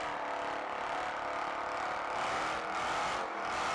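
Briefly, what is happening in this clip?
Dodge Challenger doing a burnout: the engine is held at high revs while the spinning rear tyres squeal against the pavement, a loud, steady din with wavering squeal tones.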